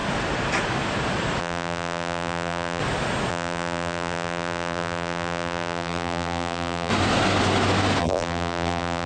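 Steady rushing noise that steps up louder and fuller about five and a half seconds in: river water spilling over a dam.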